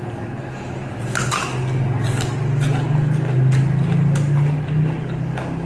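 A crisp green Thai jujube dipped in chili salt being bitten, with a sharp double crunch about a second in, then faint, scattered crunchy chewing.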